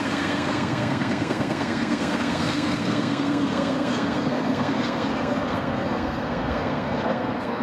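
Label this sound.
freight train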